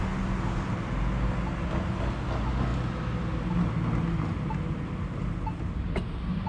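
Steady road traffic rumble heard from a bicycle on the road, with a single short click about three-quarters of the way through.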